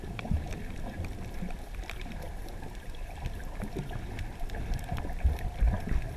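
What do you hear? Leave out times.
Underwater sound picked up by a GoPro in its waterproof housing while snorkelling over a coral reef: a muffled low rumble of moving water.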